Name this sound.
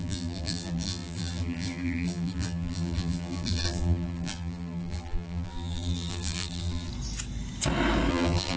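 brazing torch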